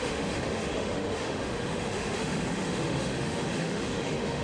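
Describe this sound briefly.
Freight train cars rolling steadily past at a level crossing, wheels clacking over the rail joints under a continuous rumble. The crossing's mechanical bell keeps ringing.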